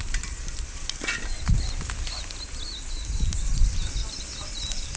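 Outdoor background with a low rumble, a soft thump about one and a half seconds in, and a few faint clicks.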